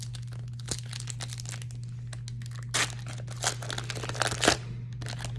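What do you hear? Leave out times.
A foil trading-card pack wrapper being crinkled and torn open by hand.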